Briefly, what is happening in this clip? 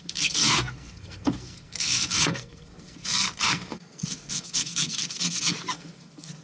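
Kitchen knife shaving and slicing the fibrous husk of a young green coconut.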